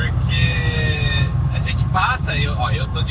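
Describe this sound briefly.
Motorhome driving on the highway.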